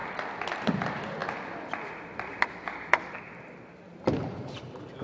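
Table tennis rally: the plastic ball clicking off rackets and table in an uneven run of quick, sharp hits, the loudest pair about two and a half seconds in, over a steady hall background noise that drops away about three and a half seconds in.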